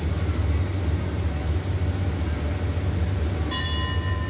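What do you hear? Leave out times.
Steady low rumble of a stationary diesel train idling.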